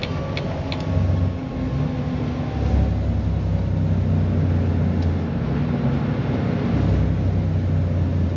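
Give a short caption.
Heavy truck's diesel engine and road noise heard inside the cab while driving, the engine note swelling and easing several times.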